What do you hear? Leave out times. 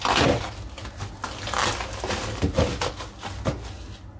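Plastic cling film being pulled off its roll, torn and stretched over a plastic mixing bowl of dough: irregular crinkles, crackles and rips.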